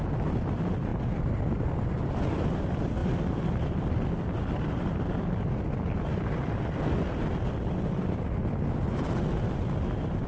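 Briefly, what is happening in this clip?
Steady wind rushing over the microphone of a camera carried on a moving Honda ADV160 scooter, with the scooter's single-cylinder engine running underneath.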